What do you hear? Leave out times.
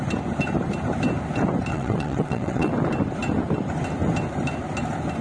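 Rice combine harvester running while its unloading auger pours paddy grain into a truck.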